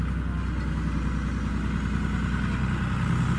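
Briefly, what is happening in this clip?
John Deere 3350's six-cylinder diesel engine working under plough load, pulling a reversible plough, its pitch rising and falling with the load.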